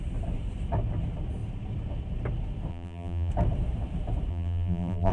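Passenger train running on the rails, a steady low rumble with a few sharp knocks, about one every second or so.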